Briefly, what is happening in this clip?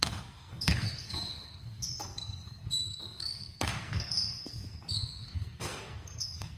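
A basketball bouncing and slapping into hands on a wooden sports-hall floor, in irregular thuds that echo around the hall, with short high squeaks of basketball shoes on the floor scattered throughout.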